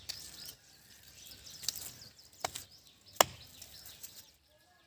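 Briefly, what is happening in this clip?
Dried cow-dung cakes cracking and snapping as they are pried off a mud wall.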